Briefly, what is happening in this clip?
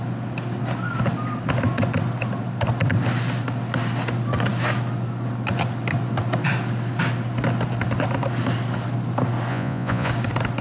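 Computer keyboard typing: irregular keystrokes, some in quick runs, over a steady low hum.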